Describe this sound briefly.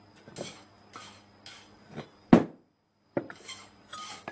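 Steel pipe sections of a shop-built glasspack muffler being handled on a workbench while fiberglass packing is wrapped around them: irregular clinks and knocks of metal on metal and on the bench.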